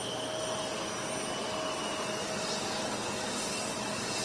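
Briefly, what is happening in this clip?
Jet aircraft turbine running, a steady rushing noise with a constant hum.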